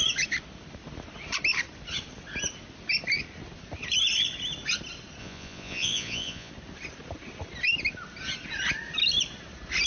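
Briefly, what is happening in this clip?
A flock of rainbow lorikeets chattering with many short, high chirps and screeches, with a few louder, sharper shrieks among them.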